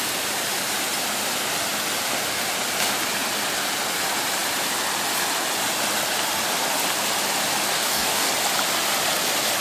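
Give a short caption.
Muddy storm floodwater rushing over pavement, with rain falling: a steady rush that grows a little louder as it goes on.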